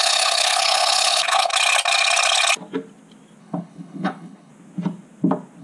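Hand file rasping back and forth in a slot in a wooden model boat hull, enlarging the slot for the prop-shaft strut. The filing stops abruptly about two and a half seconds in, followed by a string of short, soft knocks, roughly two a second.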